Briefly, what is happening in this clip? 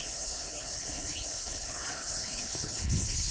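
Crows cawing in several short series over a steady, high-pitched chorus of summer cicadas.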